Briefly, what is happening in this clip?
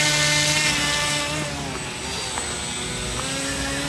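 HobbyKing Swamp Dawg RC airboat's 2300kv brushless outrunner motor and 5.5-inch air propeller running under throttle with a steady high buzz.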